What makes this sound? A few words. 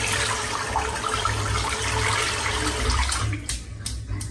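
water tap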